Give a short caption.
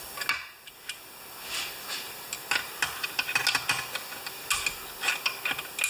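Irregular small metallic clicks and taps of needle-nose pliers and small parts being worked inside a chainsaw's flywheel and points housing.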